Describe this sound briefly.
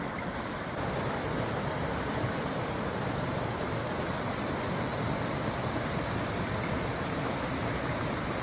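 Steady rush of a fast, rocky woodland stream pouring over boulders and through a stone arch.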